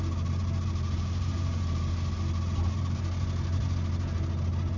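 Vehicle engine idling steadily, heard from inside the cabin: an even low hum.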